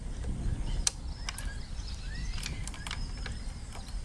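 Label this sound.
motorcycle horn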